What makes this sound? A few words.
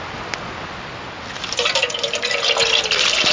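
pouring water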